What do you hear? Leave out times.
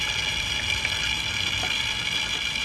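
PELA 2000 vacuum oil extractor sucking air and the last of the oil up its tube from a lawn mower engine, a steady hiss: the sign that the sump is nearly drained.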